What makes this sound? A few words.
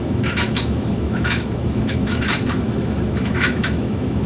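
telescope mount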